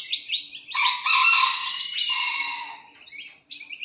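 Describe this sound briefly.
Mixed songbirds in an aviary chirping and twittering in quick, busy bouts with short pauses between.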